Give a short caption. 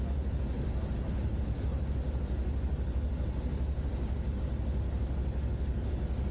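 Van's RV-12's Rotax 912 engine and propeller droning steadily in flight, heard inside the cockpit, with a deep, evenly pulsing throb.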